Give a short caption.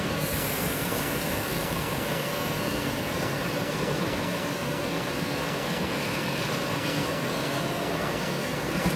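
Steady running noise of an R160 subway car in motion, heard from inside the car: a continuous low rumble of wheels on the rails with a faint steady hum.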